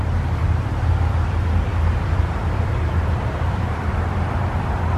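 Steady low outdoor rumble with a faint hiss above it, even throughout with no distinct events.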